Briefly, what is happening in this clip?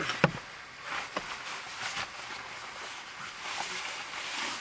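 Handling and movement noise: scattered clicks, knocks and rustling over a faint hiss.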